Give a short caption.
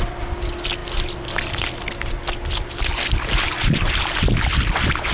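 Water sloshing and splashing around the legs of someone wading a shallow creek in waders, with scattered clicks and a few dull knocks.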